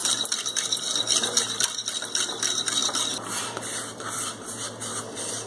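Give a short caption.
Wire balloon whisk beating butter and oil in a glass bowl: rapid, rhythmic clicking and scraping of the wires against the glass.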